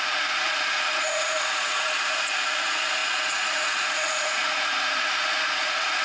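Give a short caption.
CNC router's 0.75 kW spindle driving a 2 mm end mill through aluminium angle: a loud, steady tone over a dense hissing cutting noise.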